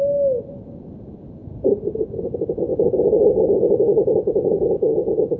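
Water rail's piglet-like squealing, played back slowed down five times so it sounds low: a short falling call at the start, then after a pause of about a second a long run of rapid pulsed squeals.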